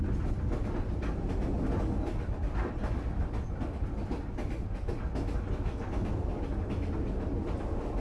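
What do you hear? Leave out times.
Vietnam Railways SE19 passenger train running along the track, heard from on board the carriage: a steady rumble with the clickety-clack of the wheels passing over rail joints.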